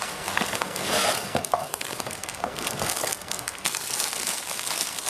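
Clear plastic wrapping crinkling and rustling as a small toy robot is pulled from its box and handled in its bag, with many small crackles.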